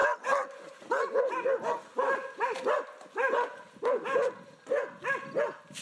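A dog barking over and over, short pitched barks coming several half a second in quick runs.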